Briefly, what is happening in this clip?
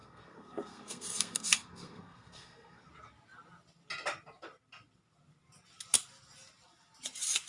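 Spring-loaded desoldering pump (solder sucker) snapping as its plunger is released over the pins of a vertical IC on a CRT TV circuit board.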